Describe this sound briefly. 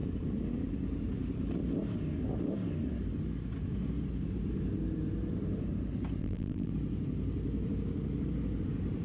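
Several sport motorcycles, mostly Yamahas, running and revving together as a group, heard from one of the bikes.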